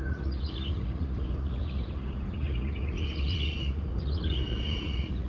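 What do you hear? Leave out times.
A bird calling over and over.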